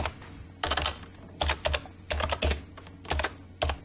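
Computer keyboard keys clicking as a short message is typed, in irregular runs of keystrokes with brief pauses, stopping shortly before the end.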